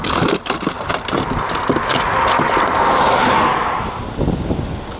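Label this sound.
fishing gear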